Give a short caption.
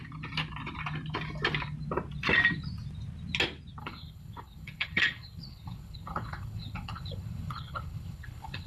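A chicken clucking in short, repeated calls.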